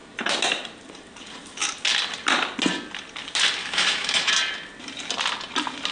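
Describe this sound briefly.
Sprouted wheat grains poured from an enamel bowl onto a metal tray, a rustling patter of falling grain coming in repeated pours.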